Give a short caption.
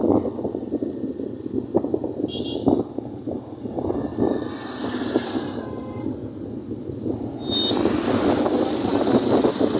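Road noise from a moving vehicle, with wind buffeting the microphone in quick irregular flutters.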